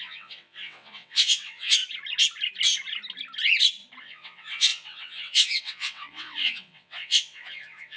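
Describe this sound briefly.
A flock of caged budgerigars and cockatiels chattering and squawking without a break, with many sharp, short chirps through the chatter.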